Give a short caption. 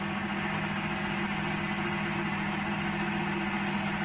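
Electric-motor-driven rice cake extruder running steadily, a constant unchanging hum, with soaked rice in its hopper.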